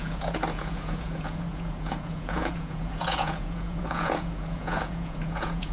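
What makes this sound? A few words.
cutlery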